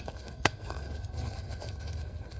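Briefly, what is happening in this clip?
Footsteps crunching and rustling through dry leaf litter.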